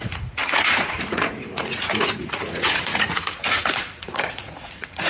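Footsteps crunching and rustling through scattered paper and debris on the floor, in an irregular run of short clicks and crackles.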